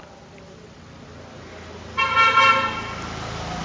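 A vehicle horn sounds once, a steady held honk of under a second about halfway through, over a low rumble of road traffic that grows louder.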